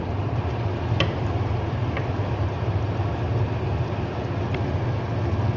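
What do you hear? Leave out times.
Chicken and tomato stew cooking in a stainless steel pot, a steady hiss, with scattered sharp clinks of the lid and a spoon against the pot as it is stirred.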